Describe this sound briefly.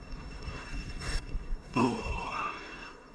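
Water sloshing and knocking against a plastic kayak hull, heard as a low, uneven rumble, with a few light clicks.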